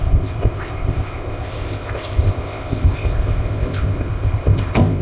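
Water poured from a plastic jug into a pot of sauce on a gas stove, over a steady low rumble, with a few light knocks of the pot and utensils.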